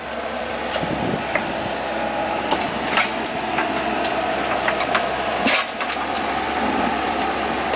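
Cat excavator's diesel engine running steadily, with a few sharp clicks and knocks scattered through the middle.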